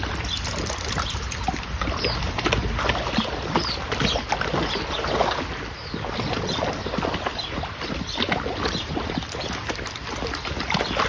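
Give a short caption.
Akbaş dogs wading through a shallow stream: water sloshing and splashing around their legs in many small, irregular splashes, over a low steady rumble.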